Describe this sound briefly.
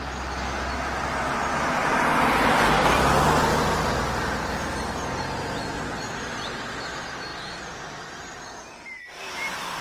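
A car passing on an open road.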